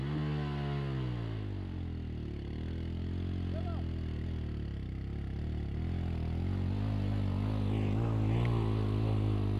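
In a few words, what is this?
ATV engine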